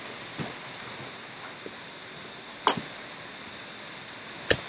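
Computer keyboard keys being typed in a sparse, irregular run of short, sharp clicks, the loudest near the end.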